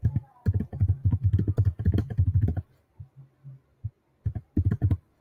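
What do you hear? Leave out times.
Typing on a computer keyboard.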